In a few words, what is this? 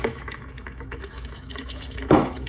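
glassware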